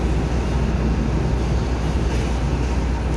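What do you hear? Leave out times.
XPT diesel passenger train pulling away, a steady low engine noise from its power cars.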